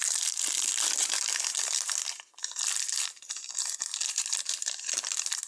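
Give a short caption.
Plastic zip-lock bag crinkling and rustling as a piece of modelling clay is taken out of it.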